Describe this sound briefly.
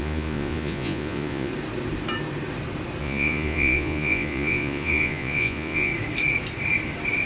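Aluminium tarp pole sections being twisted and worked apart by hand.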